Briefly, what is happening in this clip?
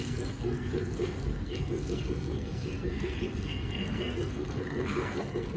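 Water running and splashing down onto leafy balcony plants.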